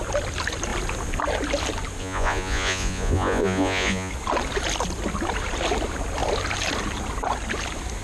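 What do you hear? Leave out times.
Kayak being paddled: the paddle blades dipping and water splashing and dripping off them in a continuous irregular run of small splashes.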